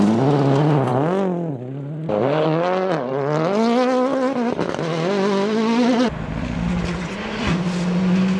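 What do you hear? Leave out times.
Rally cars driven hard on a gravel stage, one after another, their turbocharged four-cylinder engines revving up and dropping back through gear changes, with long rising and falling sweeps of pitch as a car goes by.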